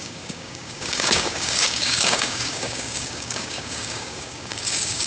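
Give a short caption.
Bare hands digging and sifting through dry, crumbly garden soil to pull potatoes out, with irregular rustling scrapes and small clicks of clods and stones.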